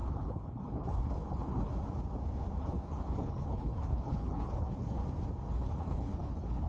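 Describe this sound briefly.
A car driving steadily at speed, a continuous rumble of tyres, engine and wind.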